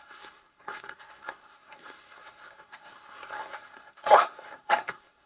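Nylon backpack pouch being handled: soft rustling as items are pushed back into it, then two short, loud rasps about four and four and a half seconds in.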